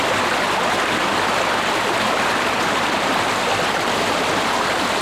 Heinerscheid, Luxemburg - Kalborn, Kalborn Mill, small stream
An einem kleinen Bach der die Aufzuchstation in der Kalborner Mühle mit Wasser versorgt und dann in die Our fliesst.
At a small stream that provides water for the research and breeding station at the Kalborn Mill and then flows into the river Our.
Luxembourg, 6 August 2012